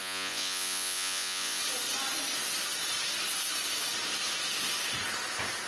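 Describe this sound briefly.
Stick (arc) welding on steel: the electrode's arc crackling and hissing steadily.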